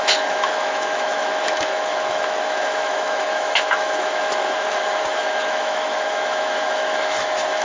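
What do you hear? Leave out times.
A steady high-pitched mechanical whine, like a small motor running, with a few sharp metallic clicks.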